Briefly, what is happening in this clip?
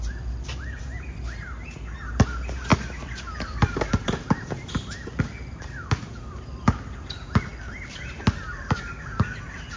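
Basketball bouncing on a hard court: sharp single thuds at uneven intervals.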